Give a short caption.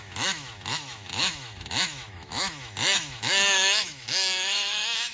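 Small two-stroke engine of a gas-powered large-scale RC car revving, its pitch sweeping up and down with the throttle in quick repeated blips.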